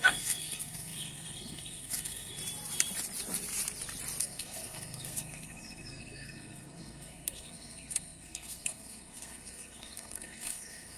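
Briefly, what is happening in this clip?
Two dogs play-fighting on grass.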